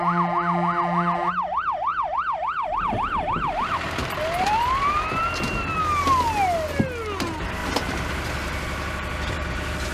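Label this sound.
siren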